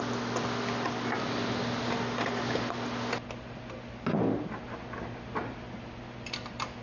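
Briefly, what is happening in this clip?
Clinks, clicks and knocks of metal parts being handled as a flexible metal tube and fittings are put onto a portable diesel heater, over a steady low hum.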